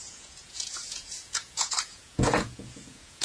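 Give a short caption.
Strips of patterned card paper being slid and laid out by hand on a craft mat: faint, scattered paper rustles and light taps.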